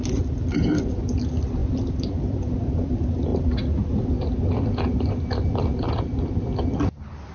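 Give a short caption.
A person chewing and biting food close to the microphone, with scattered short crunches and mouth clicks over a steady low hum.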